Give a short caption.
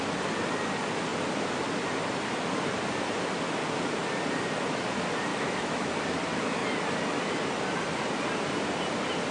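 Steady rush of river water pouring over a low concrete dam spillway and churning below it, with a few faint, short high bird calls now and then.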